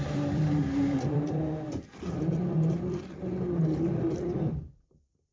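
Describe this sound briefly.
Braun hand-held stick blender running submerged in a bowl of soaked egg-carton paper and water, its motor whirring and the blade churning and splashing the mix into papier-mâché pulp.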